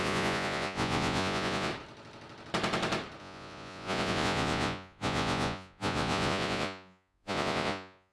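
Automatic weapon fire in a string of long, rapid bursts, about eight of them, each trailing off before the next. The last burst cuts off suddenly near the end.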